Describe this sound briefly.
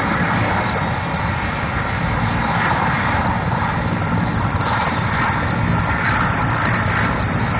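Sikorsky S-64 Skycrane helicopter running close to the ground: a steady high turbine whine from its twin turboshaft engines over the chopping rumble of the main rotor.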